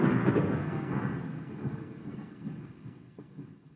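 A rolling rumble of thunder, fading out steadily, with a few faint crackles as it dies away.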